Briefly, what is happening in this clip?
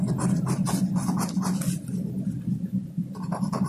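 Ballpoint pen writing on paper on a clipboard: a run of short, irregular scratchy strokes, faint, over a steady low hum.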